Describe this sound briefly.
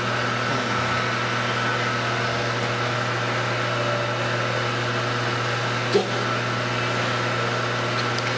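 Steady machinery hum, deep and even with a thin high whine over it.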